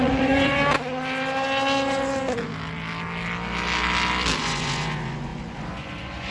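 Racing engine running at high revs, its pitch climbing slowly and then dropping in steps about a half and two seconds in, like upshifts.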